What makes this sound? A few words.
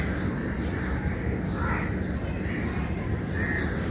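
crow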